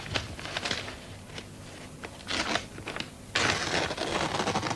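Magazine paper rustling and tearing in short bursts, the longest starting about three and a half seconds in.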